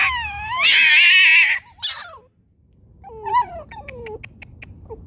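Red foxes squabbling: a long, wavering, high-pitched screech, a short cry, then a lower call followed by a quick rattling chatter of about seven clicks in a second, the gekkering of an argument between foxes.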